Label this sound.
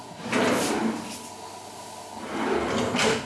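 kitchen drawer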